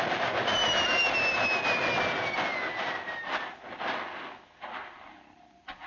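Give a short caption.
A train whistle sounds a held chord.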